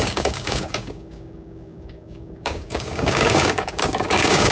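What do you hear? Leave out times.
Frozen crawfish clattering and rattling into a stainless steel pot as they are tipped and handed out of a plastic bag, with the bag crinkling. It comes in several bursts with pauses between.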